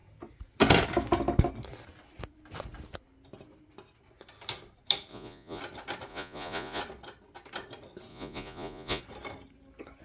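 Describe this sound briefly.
Handling noise of a fluorescent light fitting being worked on: irregular clicks, knocks and scraping of its plastic housing and metal gear tray, coming in bursts with short pauses between.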